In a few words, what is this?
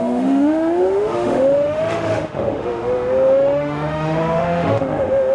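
car engine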